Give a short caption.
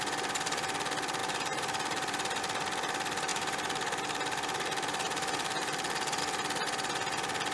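A steady mechanical running sound with a fast, even clatter and a constant hum, unchanging throughout.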